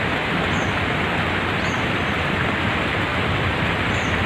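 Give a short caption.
Steady rain falling on the leaves and ground of a park: an even hiss with no breaks, with faint high chirps now and then.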